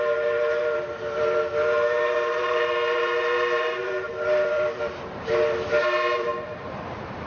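Steam whistle of a 1906 Bagnall 0-4-0 saddle-tank locomotive sounding several notes at once: one long blast, then a short second blast about five seconds in.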